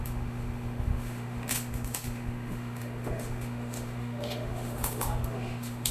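Cooked crab shell being cracked and picked apart by hand, with scattered sharp clicks and crackles and wet mouth sounds of eating. A steady low hum runs underneath.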